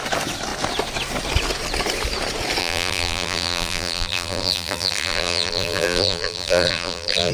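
Chickens in the yard: many short, high, falling peeps, coming thick from about two and a half seconds in, with lower clucking calls near the end. Two sharp knocks stand out in the second half.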